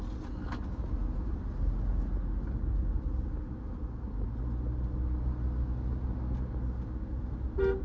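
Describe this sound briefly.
Mahindra Thar 4x4 automatic on the move: steady engine and road noise.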